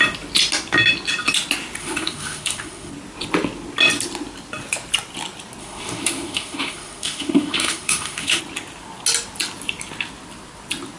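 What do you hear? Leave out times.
Close-miked eating sounds from catfish head in pepper soup eaten by hand: irregular wet smacks, sucking and chewing clicks as the fish pieces and bones are sucked clean, with a few louder bursts of smacking.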